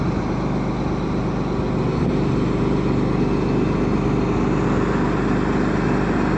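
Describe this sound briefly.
DAF 75 truck's diesel engine running steadily while it powers the Fassi loader crane as the boom is raised.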